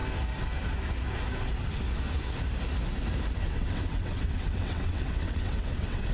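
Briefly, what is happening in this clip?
Freight cars of a long mixed freight train rolling past: a steady, heavy rumble of steel wheels on the rails.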